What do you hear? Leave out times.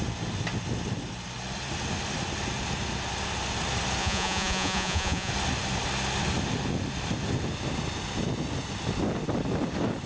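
Massey Ferguson 135 tractor engine running steadily while the front loader is raised.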